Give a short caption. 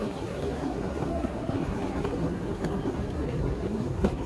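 Narrow-gauge heritage railway carriage running along the track, heard from on board: a steady rumble of wheels on rail with irregular clicks and clacks over the joints.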